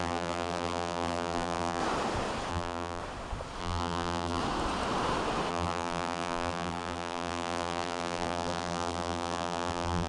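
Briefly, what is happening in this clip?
Surf breaking on a sandy shore, mixed with wind rushing over the microphone.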